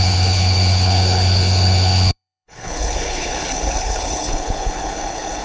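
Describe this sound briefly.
CNC vertical milling machine cutting a 6082 aluminium engine casing: the spindle and cutter run steadily with a deep hum and a high whine, under flood coolant.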